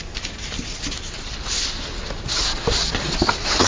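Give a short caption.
Paper sheets being handled and slid across a desk.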